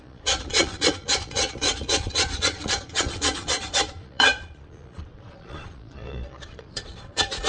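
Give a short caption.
Knife blade scraping rust and crust off an old cast-iron pot in quick back-and-forth strokes, stopping briefly a few times.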